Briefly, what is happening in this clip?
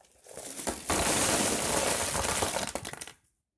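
A large pile of small plastic Thomas & Friends Minis toy engines dumped onto a wooden tabletop: a loud, dense clatter of many pieces landing and rattling against each other.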